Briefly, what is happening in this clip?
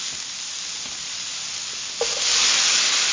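Diced aubergine flesh sizzling in hot oil in a frying pan, stirred and scraped with a silicone spatula.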